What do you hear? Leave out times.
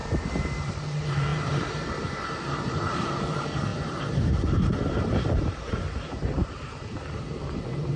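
Twin-engine jet airliner's engines running with a steady rush and whine as it moves along the runway.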